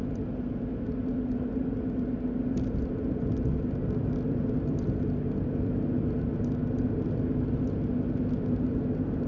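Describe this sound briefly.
Steady engine hum and road noise of a moving car, heard from inside the cabin.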